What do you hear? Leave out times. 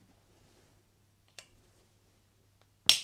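Screwdriver working the screws of a small cover on an aluminium engine cylinder head.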